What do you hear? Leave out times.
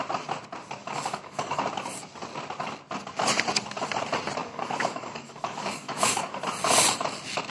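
Glossy pages of a sticker album being handled and turned: a continuous papery rustle with a hand sliding over the paper, broken by sharp flaps as pages are flipped, about nine of them.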